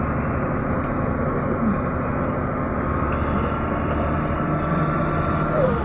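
Mercedes-Benz O405 city bus running along the street, heard from inside the passenger cabin: a steady engine rumble with road noise, and the engine note falling near the end.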